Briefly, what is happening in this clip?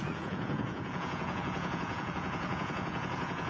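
A motor boat's engine running steadily under way, a constant drone with a low steady tone, with a few brief clicks scattered through.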